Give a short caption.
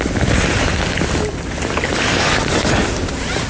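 Wind buffeting the microphone, a gusting rush that swells and fades.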